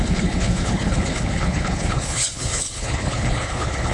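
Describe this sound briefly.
Two ALCO-engined WDM3D diesel locomotives, 16-cylinder engines running under power as they pull slowly past: a loud, steady, rhythmic throb.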